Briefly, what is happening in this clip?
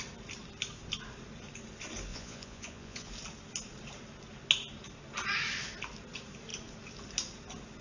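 Close-up wet eating sounds from biting into and handling sauce-covered octopus tentacles with plastic-gloved hands: scattered short sharp clicks and smacks.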